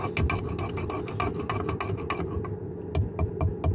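A teaspoon stirring sugar and milk into a cup of coffee, with quick clinks against the side of the cup at about six a second. The clinks thin out and come further apart in the second half.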